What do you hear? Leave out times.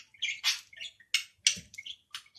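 Plastic Lego bricks clicking and rattling in a string of small sharp clicks as they are handled and pressed together.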